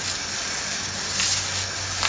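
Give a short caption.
Thin mango guitar side being handled and pressed against a torch-heated aluminium bending pipe.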